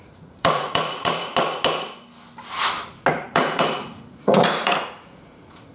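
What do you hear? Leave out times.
A hammer tapping a metal part into an Ajax hydraulic floor jack as it is reassembled.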